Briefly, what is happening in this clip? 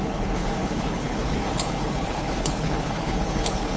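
Computer mouse clicking now and then, about nine short faint clicks at uneven intervals, over a steady background hiss and low hum.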